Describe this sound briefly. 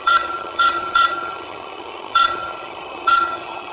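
Creality CP-01 touchscreen beeping at each tap of its move buttons: about a dozen short, identical beeps at uneven intervals, over a steady hum.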